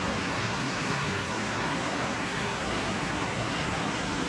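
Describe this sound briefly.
Waterfall cascading down a rocky woodland gully: a steady rush of falling water.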